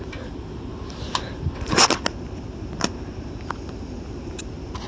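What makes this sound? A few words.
clicks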